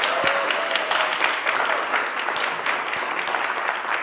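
Audience applauding, with a dense patter of many hands clapping.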